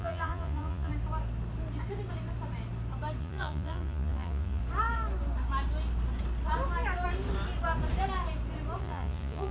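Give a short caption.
A bus engine running with a steady low drone, heard from inside the passenger cabin.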